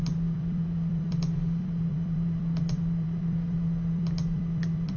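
Sharp clicks from working a computer, mostly in quick pairs about every second and a half, over a steady low electrical hum.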